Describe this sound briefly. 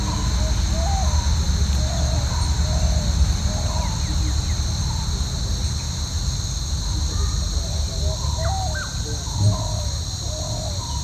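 Steady, high-pitched chorus of insects droning without a break, with bouts of short, repeated low calls from an animal rising and falling through it.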